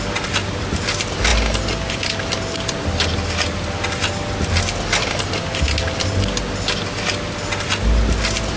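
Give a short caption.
Small clear plastic zip-lock bags of beads crinkling and rustling as they are handled, with the beads clicking and rattling against each other inside. A few soft low thumps as bags are set down on the table.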